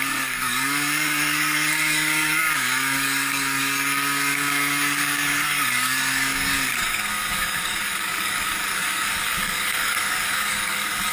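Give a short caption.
Yamaha Blaster ATV's single-cylinder two-stroke engine running under way.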